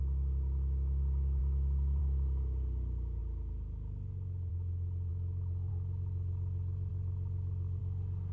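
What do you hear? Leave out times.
BMW M4 G82 twin-turbo straight-six exhaust on a cold start, resonators still fitted.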